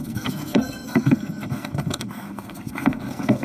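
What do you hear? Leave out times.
Dry cloth rubbing over the wooden case of an old mantel clock, buffing off dried wax: a continuous rustle with scattered light knocks.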